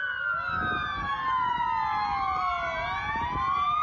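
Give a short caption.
Several fire truck sirens wailing at once, their rising and falling sweeps overlapping one another.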